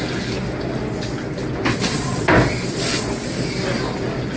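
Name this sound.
knock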